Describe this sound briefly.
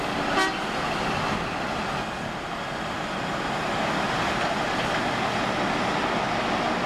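Cat 5130 hydraulic mining excavator digging: its diesel engine running steadily under load with a wavering whine, and a few short knocks as the bucket works the bank.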